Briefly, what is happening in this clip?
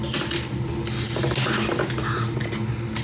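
Small hair clips being pulled off their cardboard backing card.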